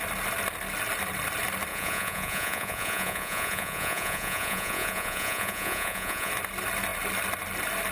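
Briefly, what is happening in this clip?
Supercharged big-block Chevrolet V8 of a blown alcohol rear-engine dragster idling steadily, heard up close from the cockpit just behind the blower.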